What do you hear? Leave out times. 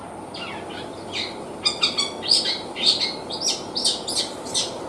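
Long-tailed shrike (cendet) singing: a string of short, sharp chirping notes.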